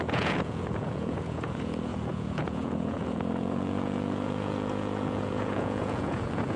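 Motorcycle engine running at a steady riding speed, with wind buffeting the microphone. The engine's note comes through most clearly in the middle, with a few brief knocks or gusts near the start.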